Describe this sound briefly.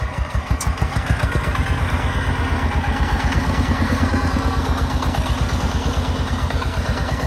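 Homemade công nông farm truck's diesel engine running under load, with a fast, even chugging, as the truck hauls a full bed of soil over rough ground.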